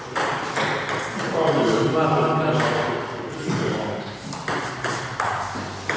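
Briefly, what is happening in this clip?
Table tennis rallies: a celluloid ball being struck back and forth, a rapid run of sharp clicks from ball on bat and ball bouncing on the table, with short pauses between points.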